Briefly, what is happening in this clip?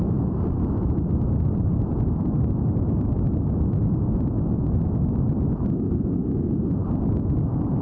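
Wind buffeting the microphone of a camera on a moving vehicle, a loud steady low rumble with the vehicle's running noise mixed in.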